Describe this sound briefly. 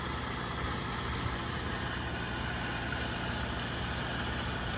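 Mitsubishi MT372 compact tractor's diesel engine running steadily under load while its belly mower deck cuts tall grass.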